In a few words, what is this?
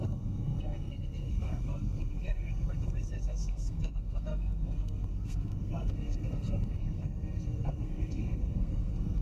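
car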